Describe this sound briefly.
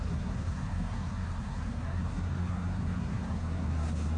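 Motor vehicle engines running steadily on an icy road.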